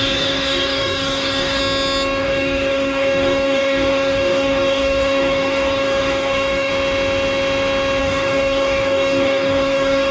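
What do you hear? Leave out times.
Table-mounted router running at full speed with a steady high whine while a board is fed past the bullnose bit, a dust collector running with it. The upper part of the whine shifts a few times as the wood is pushed through the cut.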